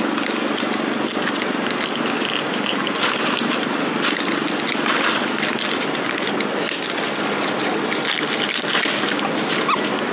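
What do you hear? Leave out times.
Macaques shifting about on dry leaf litter and handling a snack packet: light rustling and crackling with scattered sharp clicks.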